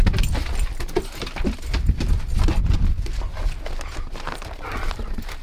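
Irregular footsteps and knocks of walking across a wooden floor and out into snow, over a low rumble.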